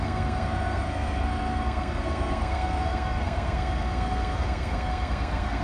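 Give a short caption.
Class 66 diesel locomotive with its two-stroke EMD engine working under power as it pulls a freight train away.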